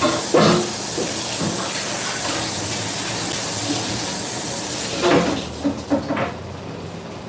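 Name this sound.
water tap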